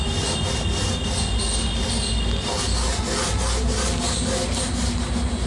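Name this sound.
oil pastel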